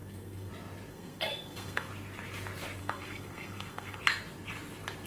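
Metal spoon stirring icing-sugar glaze in a small ceramic ramekin, clinking and scraping against the bowl now and then, with the sharpest clink about three and a half seconds in.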